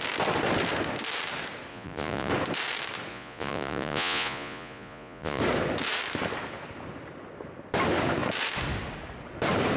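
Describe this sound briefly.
Aerial fireworks bursting in rapid, near-continuous succession with crackling.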